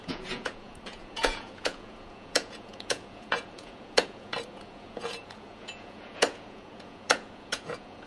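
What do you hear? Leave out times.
A cleaver and knife knocking on a wooden chopping block while giant river prawns are cut.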